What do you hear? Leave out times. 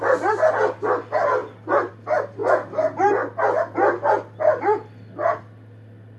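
Two dogs barking at each other through a metal gate.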